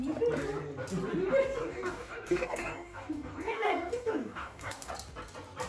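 A dog whining and whimpering in pitched calls that slide up and down, begging for food from a bowl held above it. Voices are mixed in.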